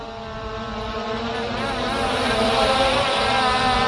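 Skydio 2 quadcopter drone's propellers buzzing at a steady pitch, growing steadily louder as the drone is brought down lower toward the listener.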